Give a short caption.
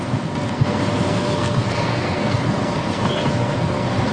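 Steady low background rumble with a faint steady hum tone running through it, and a few faint brief sounds on top.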